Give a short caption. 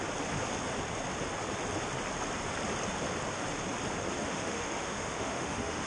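Fast-flowing creek water rushing over rocks in a steady wash.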